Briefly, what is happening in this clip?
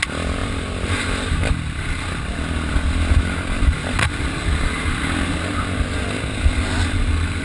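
Off-road dirt bike engine heard from on the bike, revving up and down as it rides a rough dirt trail, with wind buffeting the microphone. Sharp knocks from the bike hitting bumps.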